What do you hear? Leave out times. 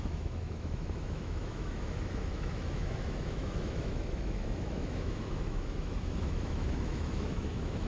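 Loud, steady rush of slipstream and engine noise inside a light jump aircraft's cabin with the door open in flight, the wind buffeting the microphone.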